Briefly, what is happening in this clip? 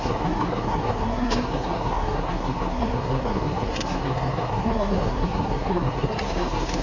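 Safari truck's engine running steadily, a constant low hum, with a few faint short high ticks scattered over it.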